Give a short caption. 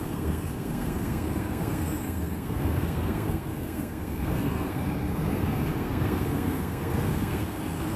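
Freight cars rolling past at close range.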